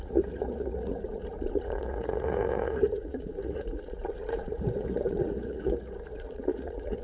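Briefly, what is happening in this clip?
Underwater sound picked up by a camera mounted on a speargun.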